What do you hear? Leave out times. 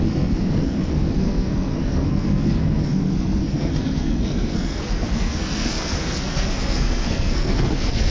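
Rough open sea rushing and breaking along a container ship's hull, with wind buffeting the microphone, over a steady low hum.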